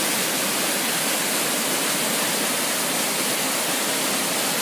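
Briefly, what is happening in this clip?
Close-up waterfall in heavy, churning flow: a steady, unbroken rush of falling water.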